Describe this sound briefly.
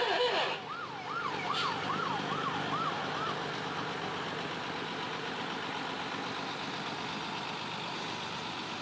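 Mercedes-Benz OH1621L school bus and L1114 truck diesel engines running as the vehicles manoeuvre at low speed.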